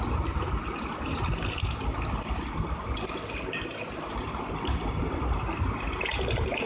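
Water poured in a steady stream from a jug into a stainless steel bowl, splashing into the tamarind chutney and spices as the bowl fills.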